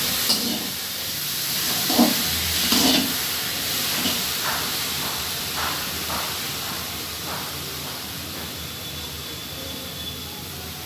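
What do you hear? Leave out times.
Sliced onions sizzling with a steady hiss in a hot, dry steel kadai with no oil.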